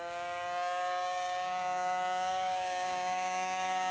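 A 35cc DLE single-cylinder two-stroke gas engine on an RC warbird runs at a steady high buzz in flight. It grows steadily louder as the plane approaches.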